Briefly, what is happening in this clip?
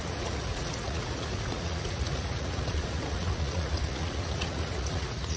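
Steady rain falling on foliage and wet ground, with scattered drips.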